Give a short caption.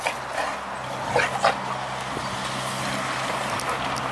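Boxer dogs sniffing after a squirrel's scent.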